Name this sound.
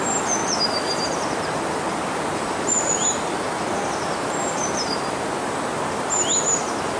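bird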